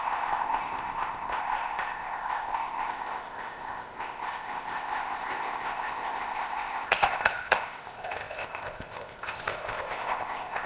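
Plastic wheels of a toy dump truck rolling and rattling over tile floor as it is dragged on a string. A few sharp clicks come about seven seconds in.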